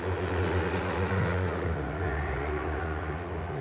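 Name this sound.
racing motorcycle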